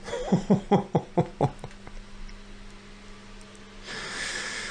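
A man laughing: a quick run of about six short 'ha' bursts in the first two seconds, then a breathy, wheezing laugh about four seconds in.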